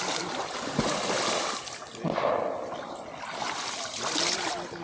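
Water splashing and sloshing as men wade through shallow muddy water and plunge conical wicker fish traps (ottal) into it. Two sharp knocks come about a second in and a little after two seconds.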